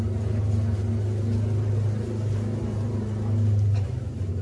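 A steady low motor hum, swelling briefly near the end.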